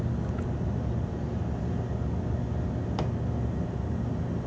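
Steady background room noise: a low hum with an even hiss, with a single faint click about three seconds in.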